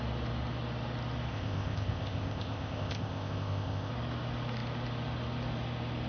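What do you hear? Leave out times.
Steady low machine hum with a few faint light clicks from metal charms on a charm bracelet being handled.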